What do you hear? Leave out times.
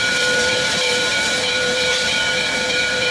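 Canadian National 3254, a 2-8-2 Mikado steam locomotive, hissing steam steadily, a loud continuous hiss with several held high tones in it.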